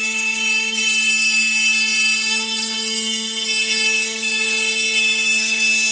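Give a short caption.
CNC router spindle motor running at speed with a steady high whine, its bit cutting into a wooden serving board with a hiss of chips.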